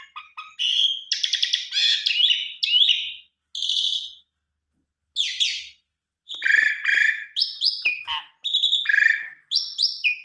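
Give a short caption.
Javan pied myna (jalak suren) singing: a long, varied string of short whistled and chattering phrases.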